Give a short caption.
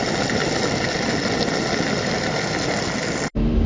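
Car engine and road noise, in several clips that cut abruptly from one to the next; one stretch carries a loud even hiss and another a steady low engine hum.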